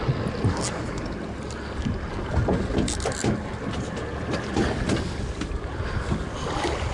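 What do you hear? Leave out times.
Water slapping and sloshing against the hull of a drifting Robalo Cayman 226 bay boat, with frequent short knocks and clicks scattered throughout.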